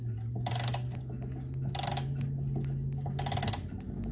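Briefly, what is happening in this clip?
The mainspring of a Howard Miller Arlington Hills triple-chime clock is being wound with a crank key.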